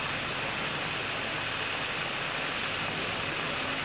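Steady background hiss with a faint, even low hum underneath; no distinct event.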